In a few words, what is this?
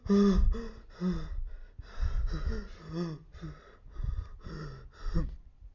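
gasping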